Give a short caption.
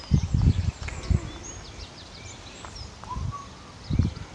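Small birds singing and chirping with many short high calls, over irregular low thuds of footsteps on soil.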